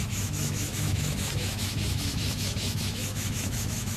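Whiteboard duster rubbing quickly back and forth across a whiteboard as it wipes it clean. Faint, even strokes, about five a second.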